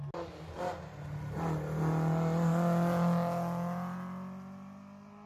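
Historic rally car accelerating up the stage toward and past, engine note rising, with two brief breaks in it during the first two seconds. It is loudest about three seconds in, then fades as the car pulls away.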